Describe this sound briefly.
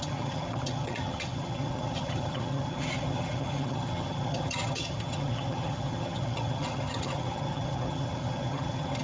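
Small sharp metallic clicks and clinks of a screwdriver and screws against a metal plate as screws are driven in, scattered irregularly over a steady low hum.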